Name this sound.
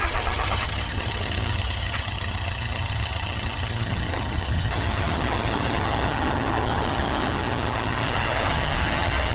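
engine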